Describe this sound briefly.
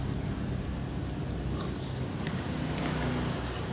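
Light clicks of a metal spoon and fork in a plastic bowl over a steady low hum.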